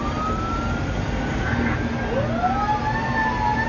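Fire apparatus sirens wailing, heard from inside the fire engine's cab: two wail tones slowly rising and falling, out of step with each other, over the rumble of the truck's engine and tyres.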